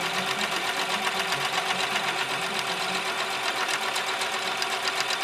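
Electric sewing machine running steadily at speed, stitching a seam, with a fast, even stitch rhythm.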